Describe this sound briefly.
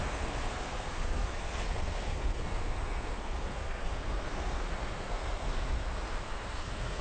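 Sea surf washing over a rocky shore: a loud, steady rushing with a heavy low rumble.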